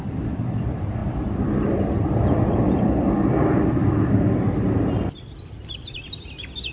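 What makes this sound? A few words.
jet airliner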